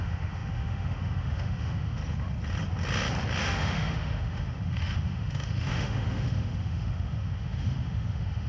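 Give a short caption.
A large group of Harley-Davidson motorcycles running together.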